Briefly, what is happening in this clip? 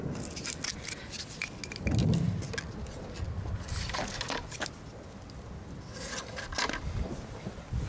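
Handling noises while a firework rocket is taken from its plastic packaging and set in a launch stand: crinkling plastic wrapper with scattered sharp clicks and scrapes, and a couple of dull knocks.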